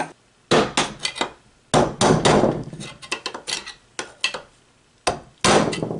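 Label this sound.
hand tools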